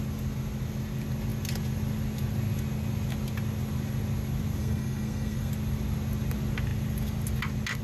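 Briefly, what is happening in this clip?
A steady low hum, like a running engine or machine, with a few small metallic clicks and clinks from parts and tools being handled on the engine's valve cover.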